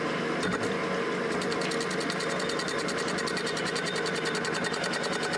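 Milling machine running with a steady hum. From about one and a half seconds in, a fast, even rasping joins it as a worn bimetal hole saw grinds into the bottom of a Pyrex dish through a slurry of silicon carbide and water.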